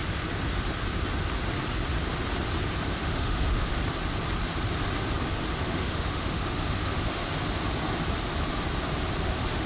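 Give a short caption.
Red Delight mushroom firework fountain going off.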